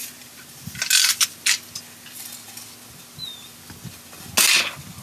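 Fishing line and a stick being handled: a few brief rustling scrapes, the loudest about four and a half seconds in.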